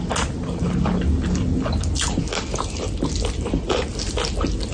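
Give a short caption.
Close-miked chewing and wet mouth sounds of someone eating mutton curry with rice by hand, a steady run of many short, sticky clicks.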